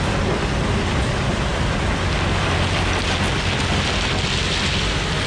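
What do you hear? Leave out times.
Volvo EWR150E wheeled excavator's diesel engine running steadily under hydraulic load.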